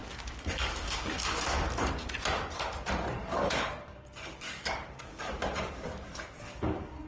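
Irregular knocks, clatter and scrapes of things being handled in a stainless-steel sink and on its counter. The sound is busiest in the first half, eases for a moment, then picks up again with a few sharper knocks.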